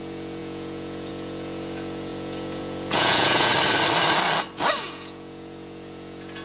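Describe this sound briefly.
Pneumatic air hammer with a pointed bit hammering on a Honda Accord's front hub, driving the hub and bearing assembly out of the steering knuckle. A steady buzz.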